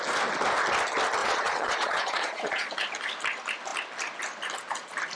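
Audience applauding: dense clapping that thins out to scattered separate claps near the end.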